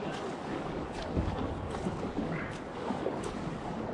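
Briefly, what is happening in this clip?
Kayak paddle strokes splashing and dripping, with the water lapping and wind buffeting the microphone.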